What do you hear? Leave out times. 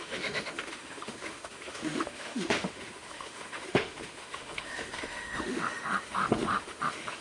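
Black pigs eating from shallow feed troughs: constant wet chomping and smacking made of many small clicks, with short grunts and ducks quacking now and then.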